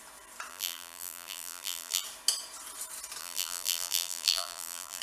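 Small spoon stirring a thin corn flour and rice flour batter in a small stainless steel bowl, knocking against the bowl in irregular light clinks.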